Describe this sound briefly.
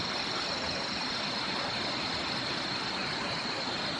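Night insect chorus: crickets trilling steadily in a high, pulsing band over the even rush of a forest stream.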